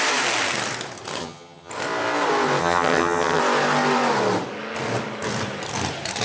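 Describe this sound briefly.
Drag racing car engines revving hard and accelerating, the engine note climbing in pitch in several long pulls and dropping back between them.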